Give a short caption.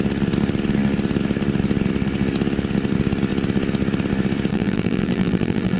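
A two-stroke chainsaw engine (a 381 build) running at a steady speed and even pitch while its carburetor mixture screw is turned with a screwdriver.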